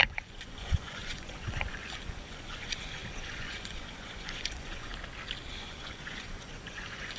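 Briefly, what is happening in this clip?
Kayak paddle strokes dipping and splashing in calm, slow river water.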